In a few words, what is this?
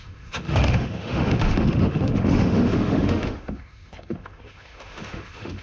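kayak hull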